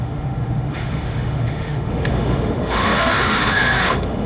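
Small handheld cordless drill-driver running in one burst of about a second, its whine rising as it spins up, after some quieter handling sounds.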